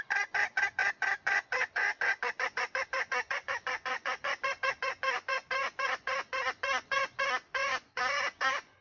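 Red junglefowl hen cackling: a fast, steady run of clucks, about four or five a second, with two longer, drawn-out notes near the end before it stops.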